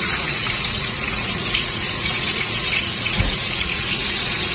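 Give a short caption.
Hot oil and butter sizzling steadily in a frying pan as tuna steaks go in.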